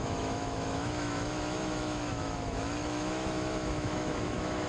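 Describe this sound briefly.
Onboard sound of a winged 410 sprint car's V8 engine running at racing speed on a dirt oval.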